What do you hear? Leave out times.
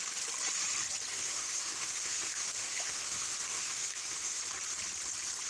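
Water from a natural mountain spring running steadily, an even rushing trickle.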